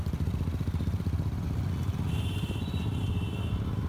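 Motorcycle engine running while the bike is ridden, a loud steady low rumble of rapid firing pulses, heard from on or right behind the bike. A faint high-pitched tone sounds briefly in the middle.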